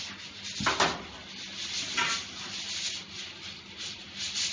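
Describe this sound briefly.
Oven door and metal pizza pans on the oven racks being handled.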